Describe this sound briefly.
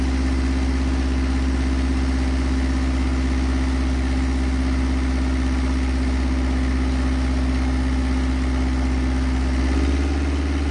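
Engine running steadily while driving a deck-wash water pump that blasts seed oysters off a workboat's deck.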